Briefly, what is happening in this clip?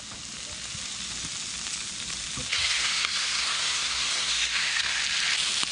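Meat sizzling in a hot pan.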